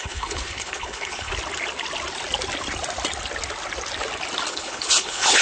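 Shallow burn water running steadily through a sluice box. Near the end, two sharp scrapes of a metal scoop digging into a bucket of gravel.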